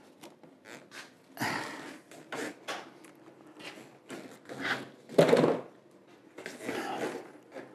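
Shop vacuum hose being pulled out and handled: a series of irregular scuffs, knocks and rustles, the loudest about five seconds in. The vacuum itself is not running.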